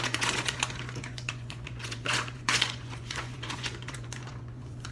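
Plastic MRE ration packaging crinkling and crackling as it is handled, in quick irregular crackles, with the loudest pair about two and a half seconds in and dying down near the end.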